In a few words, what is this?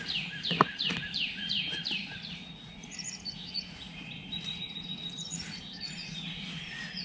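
wild turkey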